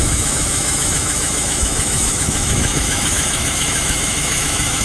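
Ruston diesel shunter's engine idling steadily, a low even rumble, as the loco is turned on a turntable worked by a vacuum motor.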